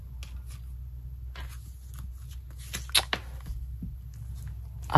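Photocards and plastic sleeves handled by hand: soft rustling and light clicks, with one sharper click a little after three seconds in. A hummed voice sound starts just before the end.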